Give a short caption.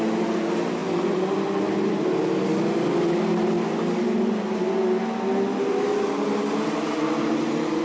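A pack of BriSCA F2 stock cars racing, several engines running hard together at high revs, their pitch rising and falling as they accelerate and pass.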